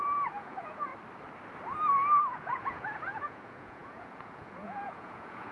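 Whitewater rapids rushing steadily around an inflatable raft, with high-pitched shrieks and whoops from the rafters: one long held cry at the start, a burst of wavering cries about two to three and a half seconds in, and a short one near five seconds.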